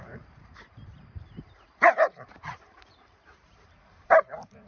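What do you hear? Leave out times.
Long-coated German Shepherd dogs barking in play.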